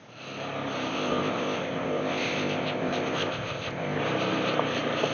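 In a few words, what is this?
vehicle engine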